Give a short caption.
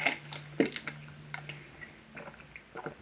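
Someone drinking from a plastic bottle.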